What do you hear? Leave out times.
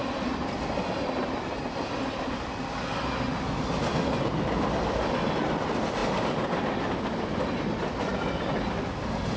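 Union Pacific diesel freight train passing close by.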